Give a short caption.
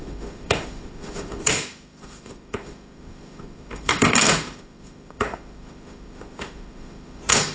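Wooden jigsaw puzzle pieces clacking against each other and a wooden tabletop as they are slid and pressed into place: a handful of separate sharp clicks and knocks.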